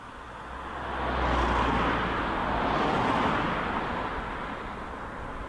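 A road vehicle passing close by: a rushing tyre-and-engine noise that swells over a couple of seconds, peaks twice, about one and a half and three seconds in, then fades away.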